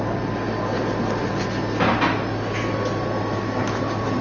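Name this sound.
cutlery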